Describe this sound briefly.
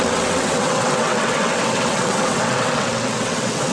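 Search-and-rescue helicopter overhead, a steady drone, mixed with people's voices.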